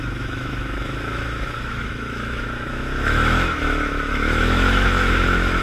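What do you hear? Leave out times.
ATV engine running steadily under way on a rough, slushy trail, heard from the machine's own mount.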